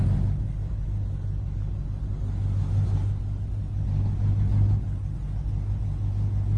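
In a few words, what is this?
car engine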